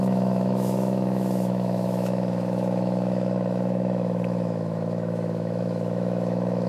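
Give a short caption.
Powered paraglider's engine and propeller droning steadily.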